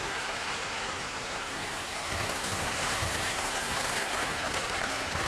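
Electric model train running on three-rail track: a steady whirring rumble of wheels and motor, slightly louder in the second half.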